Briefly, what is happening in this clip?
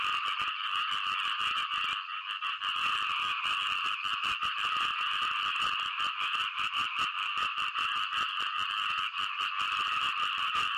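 A dense chorus of khiat i-mo frogs giving rapid, pulsing mating calls after rain, unbroken except for two brief dips.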